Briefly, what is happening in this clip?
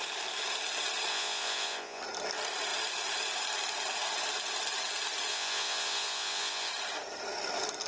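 Drill press running with a Forstner bit boring into a teak hammer head.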